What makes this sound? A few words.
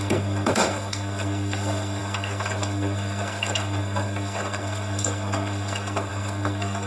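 washing machine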